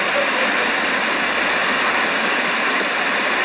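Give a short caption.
Steady roar of Niagara's Horseshoe Falls: a dense, even rushing of water pouring over the brink, without a break.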